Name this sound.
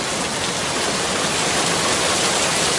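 rain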